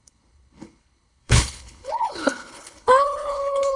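A 24-inch latex balloon inside a paper-mâché shell, pricked with a pin through tape, bursts with one sharp bang about one and a half seconds in instead of leaking slowly. A startled cry that rises and falls follows, then a held vocal cry near the end.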